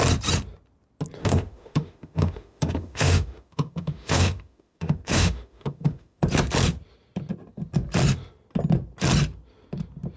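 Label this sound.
impact wrench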